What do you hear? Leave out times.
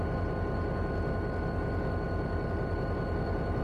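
EMD SD40-2 diesel locomotive's 16-cylinder two-stroke engine idling steadily up close, with a steady whine over the low engine pulse.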